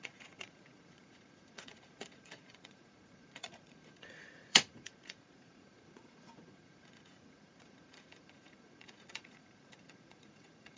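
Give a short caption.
Light plastic clicks and taps as DVDs are handled in a plastic multi-disc case.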